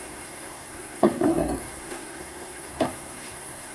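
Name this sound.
wood strikes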